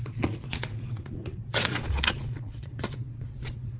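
Pokémon trading cards being handled and set down: light rustles and taps in a few short strokes, with a cluster of them about two seconds in.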